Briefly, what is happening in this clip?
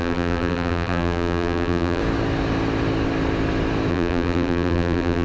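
Suzuki Gixxer 250's single-cylinder engine pulling under throttle.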